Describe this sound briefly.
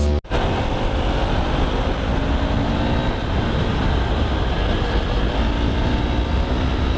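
KTM RC 390 single-cylinder engine running hard at highway speed, mixed with heavy wind rush on the bike-mounted microphone.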